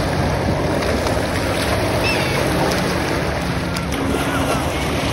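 Lake waves washing onto a pebble beach, with wind rumbling on the microphone. A few faint gull calls come in about two seconds in and again near the end.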